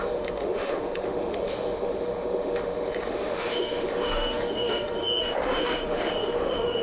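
Class 377 Electrostar's door warning beeper sounding from about three seconds in, a rapid run of high beeps about three a second, over the train's steady hum, with a thump around five seconds in.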